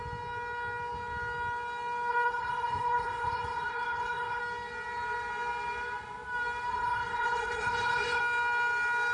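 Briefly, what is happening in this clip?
WAP-5 electric locomotive's horn sounding one long blast as the train approaches.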